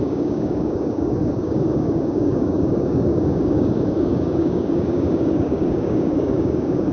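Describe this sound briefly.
Steady rushing noise of breaking ocean surf, mixed with wind on the microphone.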